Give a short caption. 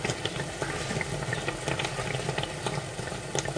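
Bread-dough sticks (quẩy) deep-frying in hot oil in a steel pot.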